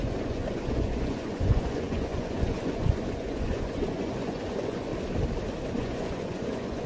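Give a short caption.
Stream water rushing and splashing over boulders in a small cascade, a steady unbroken rush.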